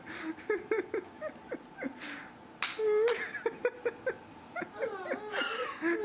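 Laughter in short chuckles and snickers. Near the end a baby starts to fuss and whimper on the edge of crying.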